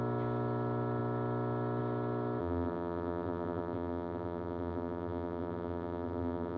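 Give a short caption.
PowerJack 15000 W split-phase inverter humming steadily under about 20 A of 240 V load. It is a low buzzing hum with many overtones.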